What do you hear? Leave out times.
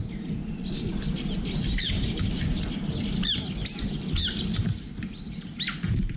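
Brown-eared bulbuls calling.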